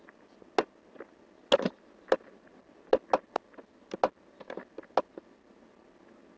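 Computer mouse buttons clicking: about a dozen short, sharp clicks at irregular intervals, some in quick pairs, over near silence.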